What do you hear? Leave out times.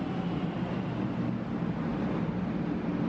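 JR West 500 Series Shinkansen train pulling in and running past.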